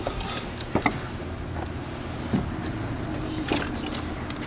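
A few light clicks and taps of small metal parts as a new set of ignition points and its wire terminal are handled at the distributor, over a faint steady low hum.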